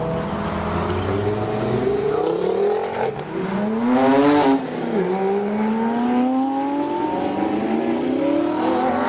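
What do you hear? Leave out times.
A run of sports cars accelerating hard past one after another. Each engine note climbs steeply and drops back at the gear changes, again and again.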